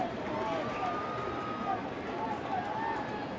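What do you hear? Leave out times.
Ballpark crowd noise: a steady hum from the stands with scattered voices of fans calling out.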